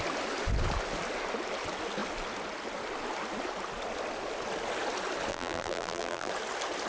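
Shallow stream running over rocks in a riffle: a steady hiss of moving water. A single dull, low thump comes about half a second in.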